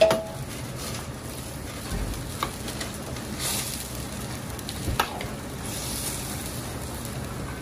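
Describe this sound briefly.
Vegetables blanching in water boiling in a carbon-steel wok over a gas wok burner: a steady rush of flame and bubbling, broken by a few sharp metal clinks of a utensil against the wok.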